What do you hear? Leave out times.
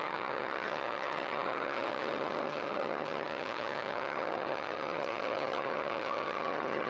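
Sur-Ron X electric dirt bike's motor whining while riding along a road, several steady tones whose pitch drifts slowly with speed, over a constant rush of wind and tyre noise.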